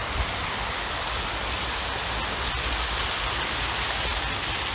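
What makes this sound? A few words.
fountain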